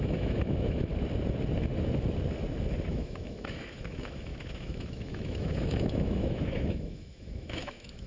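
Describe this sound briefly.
Downhill mountain bike riding: the tyres rumble over the dirt trail and wind buffets the helmet-mounted camera, rising and falling with speed and dipping briefly a few times.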